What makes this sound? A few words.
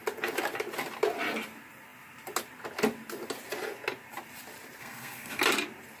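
sewing machine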